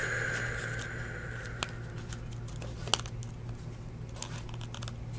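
Foil wrapper of a trading-card pack handled and torn open by hand, with light crinkling and a few sharp clicks. A soft hiss fades away over the first couple of seconds.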